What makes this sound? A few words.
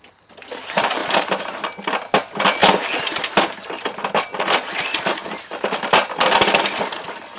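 small engine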